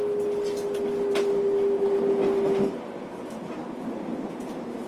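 Fukuoka City Subway 1000 series train running, heard from on board: wheels clicking over rail joints under steady running noise. A steady electric whine from the traction equipment cuts off about three seconds in, and the running noise is quieter after it.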